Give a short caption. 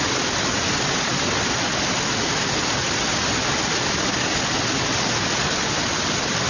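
Water rushing steadily: a small cascade pouring over boulders into a rock pool, a loud, even splashing rush with a strong hiss.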